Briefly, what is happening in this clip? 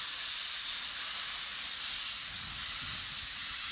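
Loud hiss of steam from A1 Pacific steam locomotive 60163 Tornado as it moves off, steam blasting from its cylinder drain cocks.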